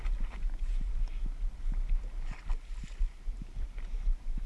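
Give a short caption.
Boat-deck ambience at sea: a steady low rumble with water washing against the hull and scattered light knocks and clicks.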